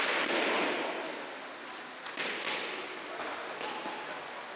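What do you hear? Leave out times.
Boxing gloves punching focus mitts.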